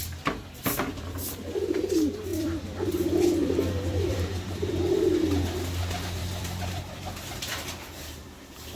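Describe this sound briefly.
Domestic pigeons cooing over and over, with scattered sharp knocks, wing flaps and splashes as the birds bathe in a shallow water basin.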